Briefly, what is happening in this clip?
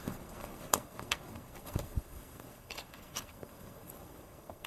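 Scattered sharp clicks and knocks of Corsair Dominator Platinum memory sticks being handled and pressed into motherboard DIMM slots.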